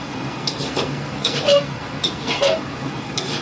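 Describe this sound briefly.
Metal spatula scraping and knocking against a stainless steel wok in irregular strokes as fried rice is stirred, over a steady low frying sizzle.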